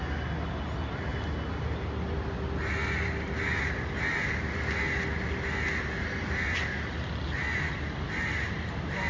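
A crow cawing over and over, about two caws a second, starting about two and a half seconds in, over a steady low background rumble.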